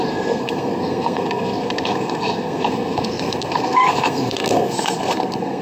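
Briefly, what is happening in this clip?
Scattered light clicks and knocks of a blender's drive gear and a flat screwdriver being handled as the gear is turned to tighten and loosen it.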